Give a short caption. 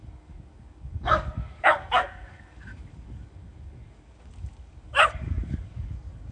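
Shetland sheepdog barking.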